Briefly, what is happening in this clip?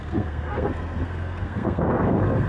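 City street traffic.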